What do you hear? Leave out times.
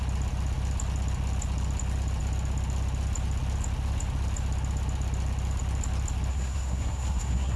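Volkswagen Type 2 bus's air-cooled flat-four engine running steadily at low revs with an even pulsing rumble as the bus creeps along.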